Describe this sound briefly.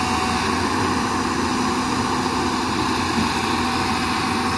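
Hyundai 215 excavator's diesel engine running steadily while the machine is unloaded.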